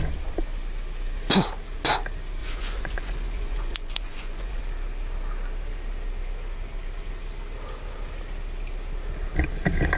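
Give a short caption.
Crickets chirring steadily in a high, unbroken trill at night.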